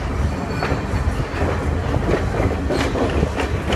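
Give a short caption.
Passenger train running, heard from aboard: a steady low rumble of the wheels on the track with irregular clacks and knocks.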